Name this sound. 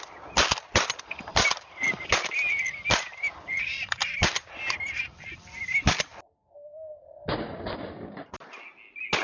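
shotgun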